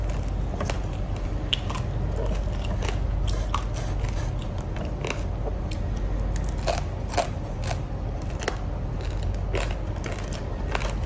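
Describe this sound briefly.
Close-up eating sounds: chewing with many short, wet mouth clicks, and now and then a sharper click as food is picked from a metal bowl.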